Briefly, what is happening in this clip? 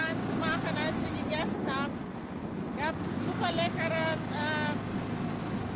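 Motorcycle engine running on the move in city traffic, with a vehicle horn.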